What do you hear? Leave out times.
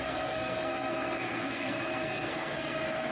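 Electric carpet-cleaning machine running steadily as it works across the carpet, its motor giving a steady whine over a rushing noise.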